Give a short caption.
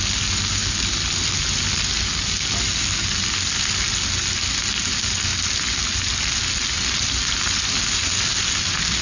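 Sweet potato strips stir-frying in oil in a wok: a steady sizzle while a metal spatula stirs and scrapes them.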